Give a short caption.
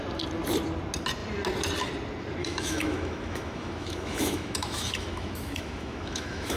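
A metal spoon clinking irregularly against a soup bowl and a sectioned meal tray, with eating sounds of sipping and chewing, over a steady low hum.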